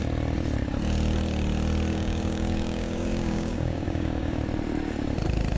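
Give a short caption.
A Phatmoto Rover motorized bicycle's 79cc four-stroke engine runs under load while being ridden, its pitch rising and falling with the throttle.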